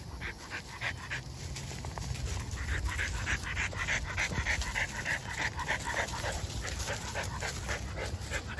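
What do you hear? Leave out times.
American Bully puppies play-fighting on dry leaf litter: dog panting over a steady crackle of leaves crunching under paws and feet.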